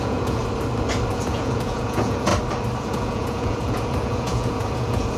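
LG front-loading washing machine on its spin program, the drum turning with a steady mechanical rumble and hum. A couple of light clicks come about one and two and a half seconds in.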